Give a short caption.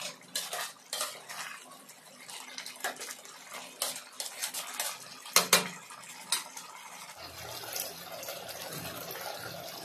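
Metal spoon clinking and scraping against a metal cooking pot as thick potato curry is stirred, with wet sounds from the gravy. The knocks come irregularly.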